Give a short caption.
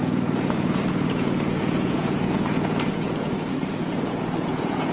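A ride-on 7.5-inch-gauge miniature train rolling along the track with a steady rumble.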